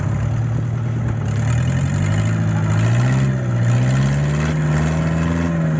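Fishing boat's engine running steadily, its pitch drifting up and down several times as its speed changes.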